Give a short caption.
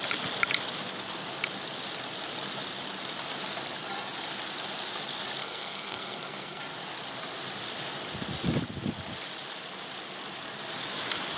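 Soft hail falling steadily on a flat roof and the garden, a dense, even pattering hiss.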